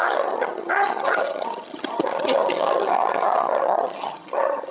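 German shepherd police dog barking several times in short, separate barks during bite training.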